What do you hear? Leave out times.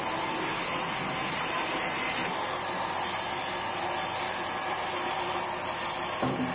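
Large sawmill band saw running steadily while a log is pushed through the blade, a continuous machine noise with a strong high hiss.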